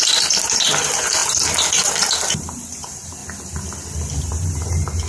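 Sweetcorn pakoda batter sizzling and crackling in hot oil as it deep-fries. About two seconds in it drops suddenly to a much quieter, gentle bubbling of the pakodas frying.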